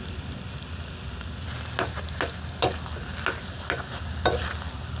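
Steel spoon stirring a mashed potato mixture in an iron kadhai, clacking sharply against the pan six times about half a second apart from around two seconds in, over a faint frying hiss.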